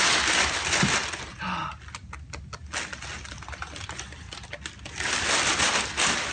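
Sheets of white tissue paper crinkling and rustling as a baby's hands grab and shake them: two loud stretches, one at the start and another a little past the middle, with faint scattered crackles in between.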